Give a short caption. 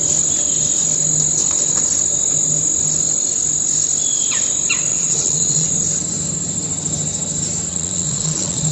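Crickets trilling in one steady, high, continuous tone, with a few faint clicks now and then.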